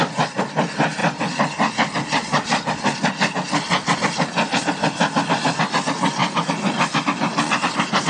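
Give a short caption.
Former GWR 0-6-0 pannier tank steam locomotive No. 6430 working hard: a rapid, even beat of chuffs from its exhaust that runs on steadily.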